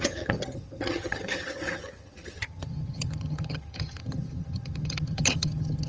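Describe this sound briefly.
Handheld rotary tool with a small cutting bit running at high speed, a loud whine, as it grinds out the rivets of a rusty pocket knife.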